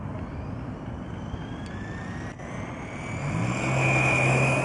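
Brushless-motor Traxxas Rustler RC buggy accelerating toward and past the camera: a high-pitched motor and drivetrain whine that rises steadily in pitch and grows louder, loudest about four seconds in.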